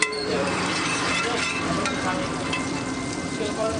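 Butter sizzling and foaming as it melts on a hot flat iron griddle (tawa), with one sharp tap of a steel spatula just after the start.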